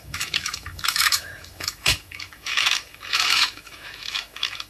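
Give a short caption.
Metal-and-plastic toy train cars being handled and fitted together: scattered clicks and knocks.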